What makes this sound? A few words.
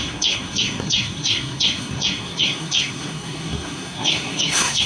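bird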